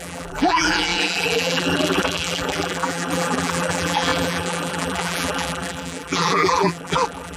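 A man vomiting: a long, rough retching heave about half a second in, then shorter retches and coughs near the end, over a steady background hiss.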